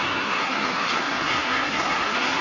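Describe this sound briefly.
Container freight wagons rolling past on the rails.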